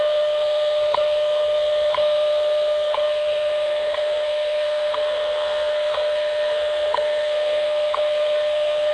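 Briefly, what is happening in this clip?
WWV time signal received on a shortwave radio at 10 MHz, over steady static hiss.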